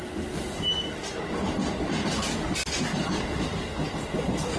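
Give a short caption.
Inside a moving JR Central 313 series electric train: a steady running rumble.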